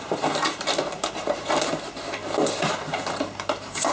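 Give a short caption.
A small cardboard box being handled and opened by hand: irregular scrapes, taps and rustles of card against card and against a wooden desk, with short pauses between.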